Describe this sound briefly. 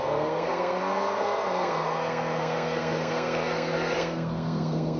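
A 4x4's engine under load.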